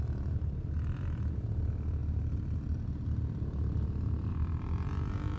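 ATV engine idling, a steady low rumble picked up by a camera mounted on the quad.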